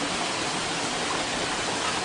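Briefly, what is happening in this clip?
A hand saw cutting through green bamboo stalks in quick back-and-forth strokes, with short pauses between runs.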